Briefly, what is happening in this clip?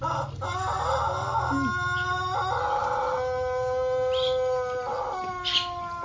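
Roosters crowing.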